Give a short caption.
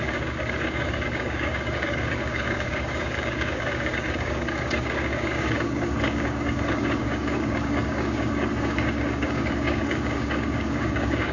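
South Bend lathe running steadily, its motor and drive giving a constant hum and hiss.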